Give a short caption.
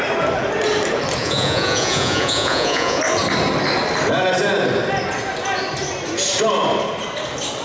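Basketball game sound in a large gym: crowd voices and shouts, and a ball bouncing, echoing in the hall.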